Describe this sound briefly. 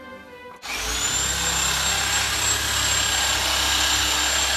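Kitchen appliance noise from the induction hob and the pressure cooker on it: a loud steady hiss with a high whine over a low hum.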